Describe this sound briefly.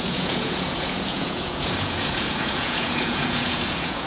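Garden hose running, its spray hissing and splashing on a car's bodywork and into a wash bucket during a hand car wash, with a couple of sharp knocks and louder bursts of splashing later on.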